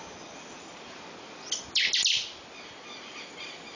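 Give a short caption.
A caged chanchão calling: a faint, thin high trill.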